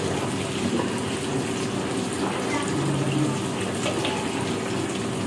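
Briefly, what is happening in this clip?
Hot oil sizzling steadily in a steel kadai with ground spices just added: a soft, even hiss.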